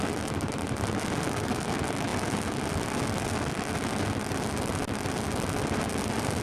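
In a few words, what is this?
firecrackers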